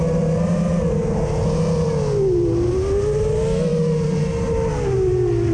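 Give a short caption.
FPV quadcopter's brushless motors and propellers whining, heard from the onboard camera. The pitch dips and climbs again and again as the throttle changes, with several sharp dips.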